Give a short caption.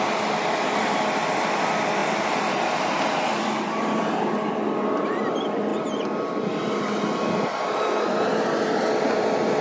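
Diesel engines of a JCB backhoe loader and farm tractors running as a steady hum.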